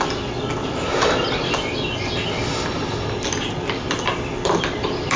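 Scattered sharp clicks and light knocks from hand tools and small parts being handled while a chainsaw is reassembled, the loudest near the end. Birds chirp in the background.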